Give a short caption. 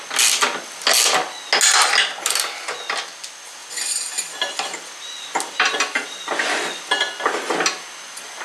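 Metal clicks and clinks of a wrench working the bolt and nut of an idler pulley on a mower deck's metal bracket.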